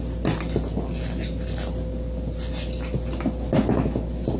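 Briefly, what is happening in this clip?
A man gulping and swallowing as he drinks straight from a glass soju bottle: a few short clicks of the swallows.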